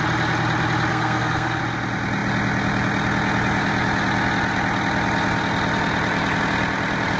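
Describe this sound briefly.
The 575 hp Detroit Diesel engine of a 1997 Oshkosh T-3000 aircraft rescue truck idling steadily, heard close up in the open engine compartment.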